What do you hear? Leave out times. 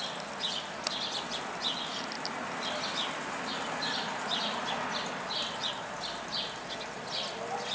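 Wild birds chirping.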